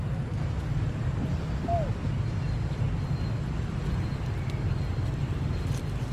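Outdoor ambience with a steady low rumble, and one short falling squeak-like call about one and a half seconds in.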